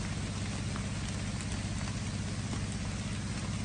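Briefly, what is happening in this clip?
Steady rain falling on the rainforest at night, an even hiss and patter with a few sharper drop taps here and there.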